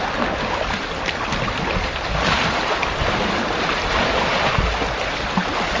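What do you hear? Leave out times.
Sea water washing and lapping against shoreline rocks, a steady rushing with small surges now and then.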